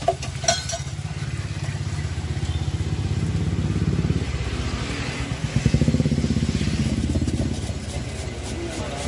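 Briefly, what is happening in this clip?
Beaten egg sizzling in a hot pan over a gas burner, with a steady low engine rumble of passing vehicles underneath.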